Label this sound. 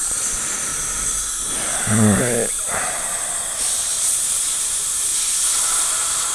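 dental syringe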